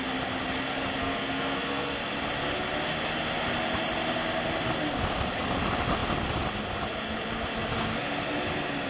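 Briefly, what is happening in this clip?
Motorboat engine running at speed while towing an inflatable tube, its pitch rising and sagging a few times, over a steady rush of wake water.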